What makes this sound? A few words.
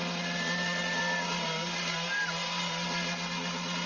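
motorcycle engine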